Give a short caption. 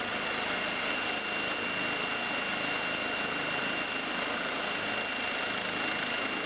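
Eurocopter EC135 twin-turbine helicopter running on the ground with its rotor turning: steady turbine whine and rapid rotor chop.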